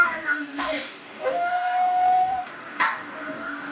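A dog whimpering in a few falling whines, then one long howl held at a steady pitch for about a second.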